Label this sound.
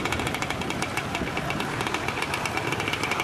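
vehicle engine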